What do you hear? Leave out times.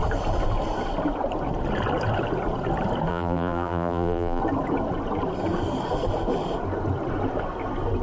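Underwater recording of scuba divers breathing: a steady rush of bubbling water.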